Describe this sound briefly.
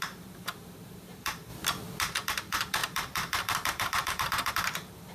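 A plastic key or button clicked by hand: a few single clicks.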